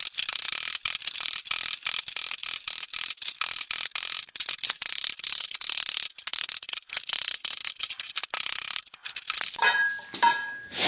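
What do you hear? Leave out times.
Rounding hammer striking a forged steel skillet pan held in tongs on a swage block: rapid, steady hammer blows turning up the pan's lip.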